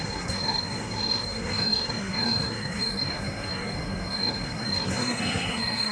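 Workshop machinery in a rubber-mat works running, switched on moments before: a steady low hum under a thin high whine that keeps breaking off and coming back.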